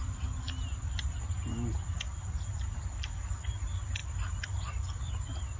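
Close-up chewing of boiled chicken, with scattered small mouth clicks and smacks. Behind it, a steady high-pitched hum, typical of field insects, and a constant low rumble.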